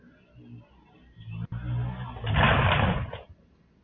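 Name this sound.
dirt bike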